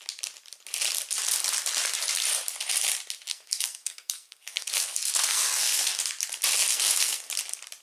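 Clear plastic bags of LEGO parts crinkling and rustling as they are handled, in several bursts with short pauses, dying away near the end.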